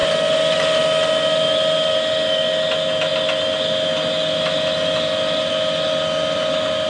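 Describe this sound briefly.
A 620 hp Case IH Quadtrac tractor running steadily under load as it pulls a 16-row Orthman 1tRIPr strip-till bar through corn stalks, with a steady whine.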